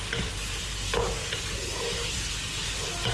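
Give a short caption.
Wooden spoon stirring and scraping chicken and chopped vegetables in a non-stick pot over a steady sizzle of frying, with irregular knocks of the spoon against the pot. The vegetables are being fried until their water dries off.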